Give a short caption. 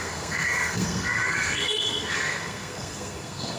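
Crow cawing repeatedly.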